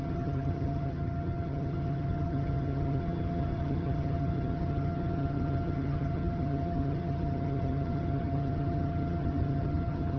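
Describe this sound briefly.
Cabin noise of a Boeing 787-9 at takeoff power: a steady low rumble and rush of air, with a constant mid-pitched engine whine.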